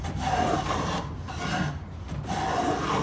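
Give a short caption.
Hand plane shaving the freshly sawn edge of a softwood board: about five forward strokes, each a short hissing rasp, cleaning up the rough ripped edge.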